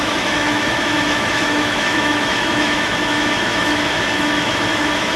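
Steady industrial drone of running shop machinery and ventilation, with a low hum that pulses about twice a second and a faint steady whine above it.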